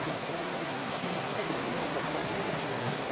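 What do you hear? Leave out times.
Heavy rain falling steadily, a dense even hiss with no let-up.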